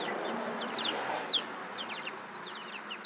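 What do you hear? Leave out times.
Young chicks peeping.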